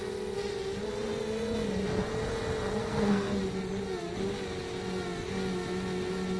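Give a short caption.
Racing quadcopter's electric motors and propellers whining steadily, the pitch wavering up and down as the throttle changes.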